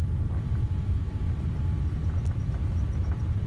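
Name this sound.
jet engine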